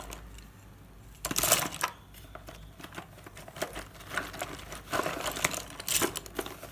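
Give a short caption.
A hand stirring through a boxful of square chalk sticks, which clatter and click against one another in dense, irregular runs, with a few louder clacks and some rustling against the cardboard box.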